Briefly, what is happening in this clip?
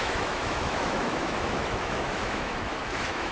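Small Baltic Sea waves breaking and washing in over a stony beach of pebbles and boulders.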